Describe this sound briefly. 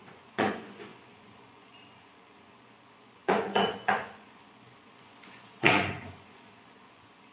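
Kitchenware and a cupboard door knocking and clattering in about five separate bumps as things are put away in a wall cupboard and the door is shut.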